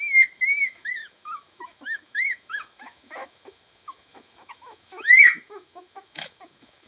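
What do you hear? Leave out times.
Fifteen-day-old kooikerhondje puppies whimpering and squeaking in short, high-pitched cries that come and go.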